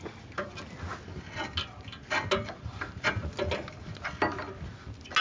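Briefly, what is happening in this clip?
Metal clicks, knocks and rattles from the sawmill's steel bed and log clamp as the log is set and clamped down.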